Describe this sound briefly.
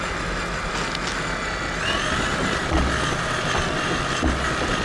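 Traxxas Summit RC truck driving over creek-bed gravel and rocks: its electric motor and gearbox whine, rising and falling in pitch with the throttle, over a steady crunching of tyres on stones.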